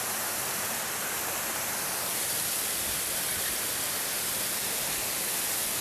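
Steady rush of the Kynrem Falls stream cascading over boulders, cutting off suddenly near the end.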